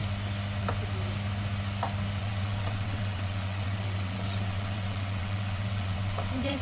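Chopped chicken and onion sizzling in a nonstick frying pan while a wooden spatula stirs them, with a couple of taps of the spatula against the pan about a half and one and a half seconds in. A steady low hum runs underneath.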